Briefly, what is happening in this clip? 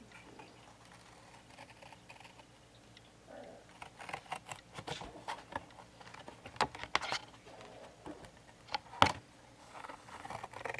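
Scissors working along the cardboard of a Funko Pop box, with irregular clicks, scrapes and crinkles as the box is handled and cut.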